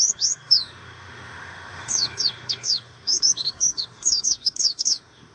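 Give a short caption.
White-eye (pleci) singing: bursts of quick, high chirps that each sweep down in pitch.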